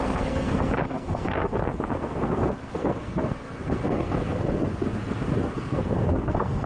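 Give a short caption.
John Deere 4640 tractor's six-cylinder diesel engine running as the tractor drives around, its note rising and falling a little, with wind buffeting the microphone.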